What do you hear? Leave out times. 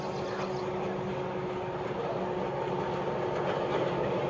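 Diesel locomotive hauling a passenger train on its approach, its engine running with a steady hum, growing louder as it draws near.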